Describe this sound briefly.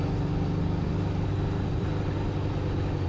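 Honda CB750 Four's air-cooled inline-four engine running through its exhaust. It idles with throttle blips that rise and fall in pitch.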